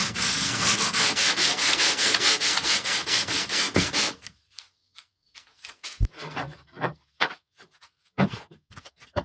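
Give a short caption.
Sandpaper on a homemade wooden hand sanding block, fitted with a hook-and-loop pad salvaged from an orbital sander, rubbed back and forth on wood in quick, even strokes. The strokes come in several bursts. Between the first two bursts there is a run of scattered knocks as wooden boards are handled.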